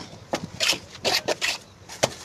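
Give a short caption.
Masons' steel trowels clinking and scraping against metal mortar pans, and cement plaster being slapped onto a brick wall: irregular sharp clicks and knocks, several close together at times.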